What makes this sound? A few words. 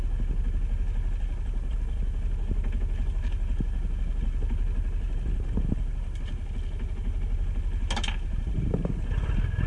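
boat engine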